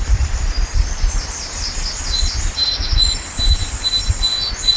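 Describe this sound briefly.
Wild songbirds singing outdoors, with one bird repeating a short high note several times in a row, over and over.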